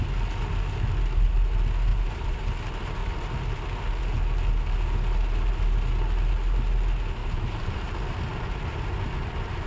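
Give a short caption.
Heavy rain hitting a car's roof and windscreen, heard from inside the cabin, over the low rumble of the moving car's engine and tyres on the wet road.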